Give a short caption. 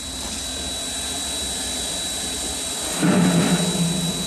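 Small wheeled warehouse robot working under a steel shelf: a steady high motor whine.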